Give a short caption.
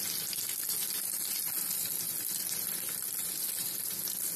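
Oil sizzling and crackling in a shallow frying pan as stuffed chapati cones shallow-fry, growing slightly louder as more cones are laid in.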